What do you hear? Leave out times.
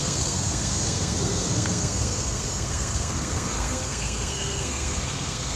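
Honey bees buzzing as they fly to and from a sugar-syrup feeder, over a steady background hiss.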